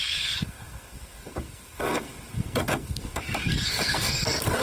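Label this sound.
fishing reel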